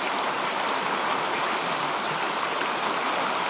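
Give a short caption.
Small rocky mountain stream flowing, a steady, even sound of running water.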